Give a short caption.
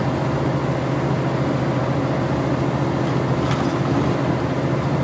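Steady drone inside the cab of a Volvo VNL 670 semi truck climbing a snowy highway: the diesel engine running under load with constant road noise.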